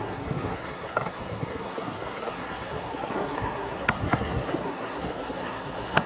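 Wind rushing over the microphone and water washing along the hull of a sailboat under way. A few short sharp ticks stand out in the second half.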